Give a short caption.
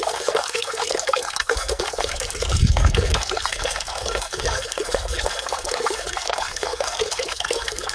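Water falling steadily from a spout into a stone water basin (sugwak) and splashing on the pool's surface.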